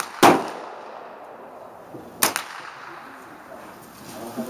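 Gunshots on a shooting range: two sharp reports close together in the first half-second, the second one the loudest, then a third about two seconds later.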